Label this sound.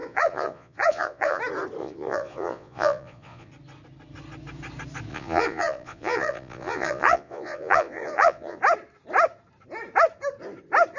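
dog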